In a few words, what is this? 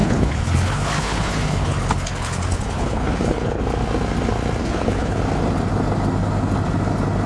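aircraft engine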